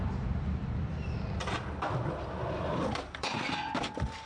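Skateboard wheels rolling on concrete, then from about a second and a half in a string of sharp clacks and slaps of the board, the loudest near the end.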